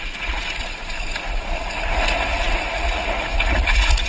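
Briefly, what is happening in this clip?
Downhill mountain bike ridden fast over a dirt and rock trail, heard from a helmet-mounted camera: a continuous low rumble of wind on the microphone and tyres on the ground, with rattles and knocks from the bike over bumps.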